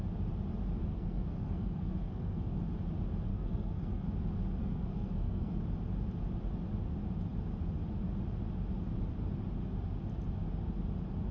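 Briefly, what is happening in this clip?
Car driving on asphalt, heard from inside the cabin: a steady low rumble of tyres and road noise that holds even throughout.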